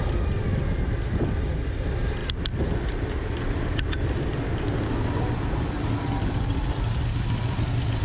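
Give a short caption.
Riding noise on an e-bike.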